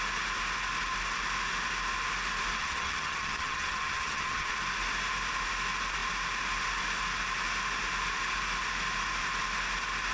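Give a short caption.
Steady rush of airflow over a camera mounted on the wing of a light aircraft in flight, with a low engine drone beneath, unchanging throughout.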